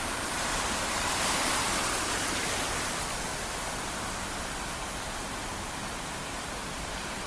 Santos, Brazil - Mar de Santos / Sea of Santos
Mar de Santos, entre os canais 4 e 5. Sea of Santos, between the 4th and 5th canals of the city. Recorded using TASCAM DR-05